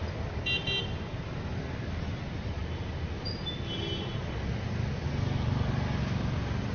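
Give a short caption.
City bus running through traffic with a steady low engine and road rumble.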